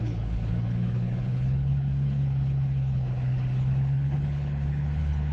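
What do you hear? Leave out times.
UAZ off-roader's engine running steadily under load, heard from inside the cabin as it crawls through deep mud and water.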